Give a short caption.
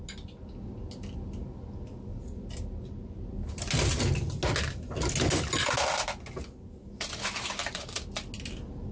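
Dillon Square Deal B progressive reloading press being cycled: clusters of metallic clanks and brass clinks as the handle is worked and a cartridge goes through the stations.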